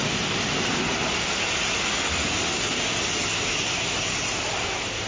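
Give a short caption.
Steady, loud rushing noise of a truck wash bay: water spraying and wash equipment running.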